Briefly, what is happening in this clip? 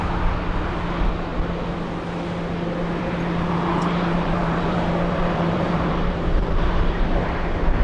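Jet engines of a twin-engine airliner just after touchdown, running loud as it rolls out and slows on the runway.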